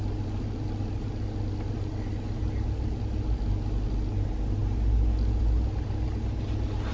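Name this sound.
car interior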